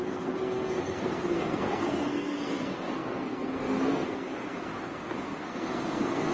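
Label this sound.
vehicle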